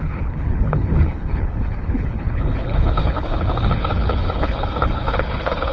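Syma X5HC quadcopter's small motors and propellers whirring; the whine grows steadier from about halfway in. Heavy rumble from handling and wind on the drone's microphone.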